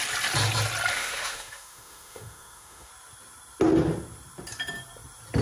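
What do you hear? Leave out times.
Water poured from a jug into a large aluminium pot of lamb trotters already half full of water.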